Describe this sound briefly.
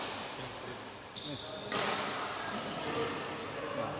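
Badminton rackets striking a shuttlecock: sharp cracks that ring out in a large hall.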